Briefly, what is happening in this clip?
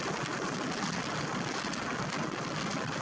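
Steady rush of wind and wheel-on-rail running noise from an ICF passenger coach at speed, heard from its open door with wind on the microphone.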